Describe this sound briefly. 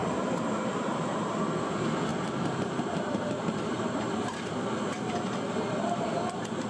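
Steady restaurant background noise with faint voices mixed in, dropping out abruptly to silence a few times.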